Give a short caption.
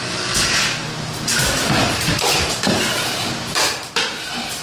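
A steel drywall taping knife scrapes and wipes joint compound along taped wall-to-ceiling angles, with irregular sharp metal clacks and taps of the tools.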